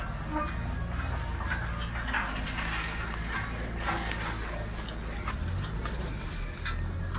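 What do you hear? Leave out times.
Insects droning steadily at a high pitch, with scattered light clicks and a low rumble underneath.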